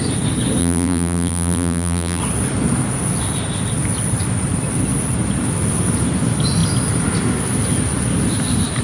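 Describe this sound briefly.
Swamp ambience: insects chirping in short scattered bursts over a steady high drone and a low background rumble.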